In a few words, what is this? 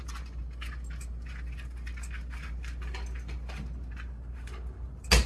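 remote control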